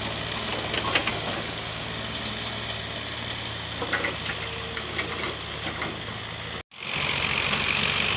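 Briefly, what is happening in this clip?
Diesel engines of an excavator and farm tractors running.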